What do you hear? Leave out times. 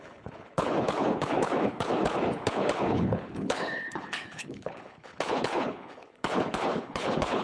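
Pistol fired in fast strings of shots at close spacing, several strings separated by short pauses, with steel targets clanging when hit.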